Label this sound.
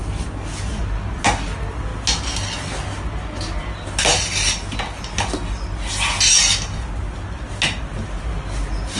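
kitchen utensils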